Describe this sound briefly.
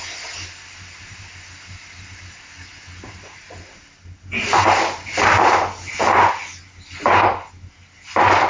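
Refrigerant (Freon) hissing out of a pierced line on a window air conditioner as the system depressurizes.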